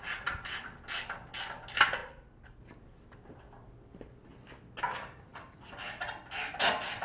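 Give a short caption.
Ratcheting combination wrench (a Matco gear wrench) clicking as it is swung back and forth on a bolt.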